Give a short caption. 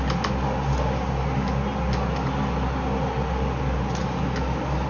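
Steady low hum and hiss of room tone, with a few faint clicks and taps as the circuit board and soldering iron are handled.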